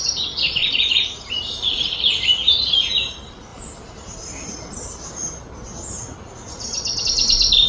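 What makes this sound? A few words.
animal calls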